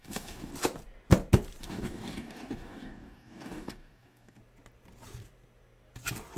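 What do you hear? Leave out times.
Taped cardboard shipping case being handled and opened: cardboard scraping and rustling, tape and flaps tearing loose.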